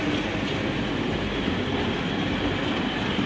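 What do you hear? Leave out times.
Passenger train coaches rolling past close by.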